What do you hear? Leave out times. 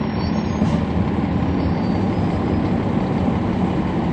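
Cummins ISL9 diesel engine of a NABI 40-SFW transit bus running under way, heard from inside the bus.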